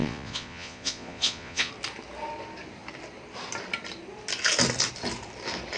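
Close-up eating of pani puri: chewing, a few short crisp cracks of puri shell, then a louder wet burst of crunching and slurping about four and a half seconds in as a water-filled puri goes into the mouth.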